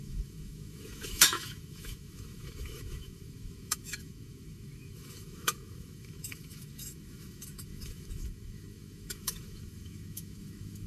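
A metal utensil clinking and scraping against a small frying pan as food is served out of it, the loudest clink about one and a half seconds in, followed by scattered sharp clicks and taps.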